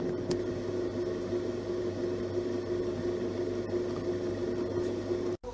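Bread machine's kneading motor running as it mixes a cake batter in its pan: a steady, even hum with one constant pitch.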